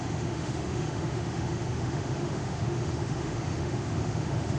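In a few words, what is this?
vehicle engine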